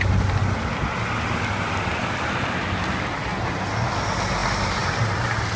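Wind buffeting the phone's microphone over a steady low rumble.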